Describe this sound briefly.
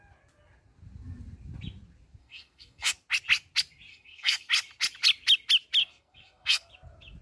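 Grey-cheeked bulbul (cucak jenggot) calling: a quick group of three loud, sharp notes.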